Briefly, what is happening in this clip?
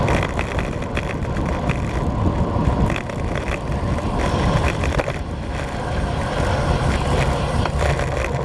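Wind rushing over the camera microphone and road-bike tyres rolling on asphalt at about 40 to 54 km/h, a loud steady rush with brief dips a few times.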